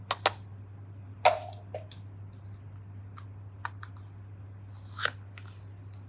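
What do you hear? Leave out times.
Hard plastic toy containers, a ball and a star, being snapped open.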